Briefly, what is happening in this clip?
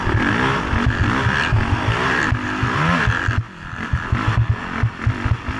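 Motorcycle engine revving up and down repeatedly, heard from an onboard camera, with constant wind buffeting and knocks from the ride.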